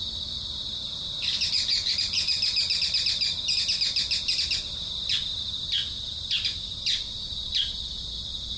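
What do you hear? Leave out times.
Steady high-pitched insect drone with birds calling over it.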